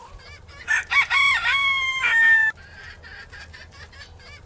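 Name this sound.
rooster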